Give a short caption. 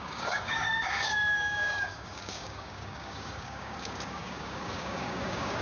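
A rooster crowing.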